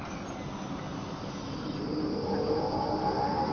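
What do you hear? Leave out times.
Tram's door-closing warning.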